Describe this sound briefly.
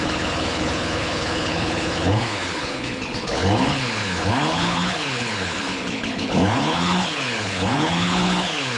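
Husqvarna 450 Rancher 50.2 cc two-stroke chainsaw running just after starting.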